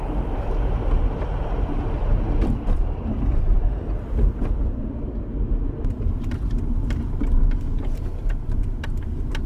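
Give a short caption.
Inside a moving car's cabin: a steady low rumble of engine and road noise.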